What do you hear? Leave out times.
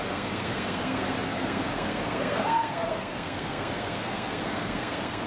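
Tech Z5 five-axis woodworking CNC machining centre running, a steady loud rushing noise, with a few short spells of high-pitched whine and a couple of brief squeal-like glides as its tools machine the wooden workpiece.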